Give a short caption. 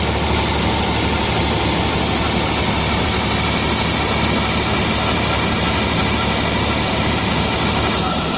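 Kuldeep 932 combine harvester's diesel engine running steadily while its unloading auger pours threshed wheat into a tractor trolley.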